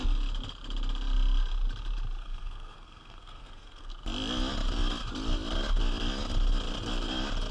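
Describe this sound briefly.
Two-stroke Beta enduro motorcycle engine revving up and down as it picks its way uphill over loose brush and rocks, with knocks and clatter from the bike and debris.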